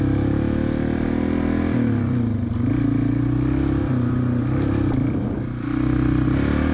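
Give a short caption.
Yamaha TT-R225 dirt bike's single-cylinder four-stroke engine idling steadily.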